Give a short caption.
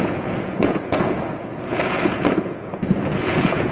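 Fireworks going off.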